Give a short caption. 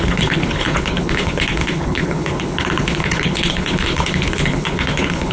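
Continuous typing on a mechanical keyboard with a clacky sound profile: a dense stream of sharp key clicks.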